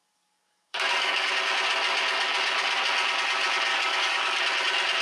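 Recorded machine-gun fire played by a Shockwave sound module through the two 3-inch speakers built into an RC A-1H Skyraider model. It comes in suddenly about a second in as one loud, rapid, continuous burst and is still firing at the end.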